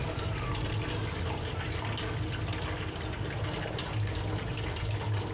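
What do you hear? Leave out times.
Tap water running steadily into a stainless steel kitchen sink while stainless steel bowls are scrubbed with a sponge and rinsed.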